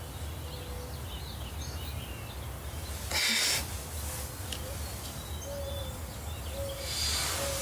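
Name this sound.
ambience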